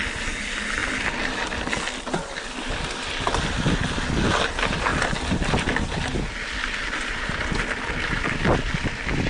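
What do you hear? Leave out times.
Specialized Epic 8 Evo mountain bike rolling over a dirt desert singletrack: tyres crunching on the gravelly trail with irregular low thumps and rattles over bumps, and wind buffeting the microphone.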